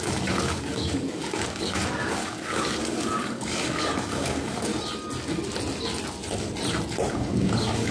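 Wire whisk beating a thick rusk-powder and milk batter in a stainless steel bowl: quick repeated clicks and scrapes of the wires against the metal, with the soft slap of the stiff batter.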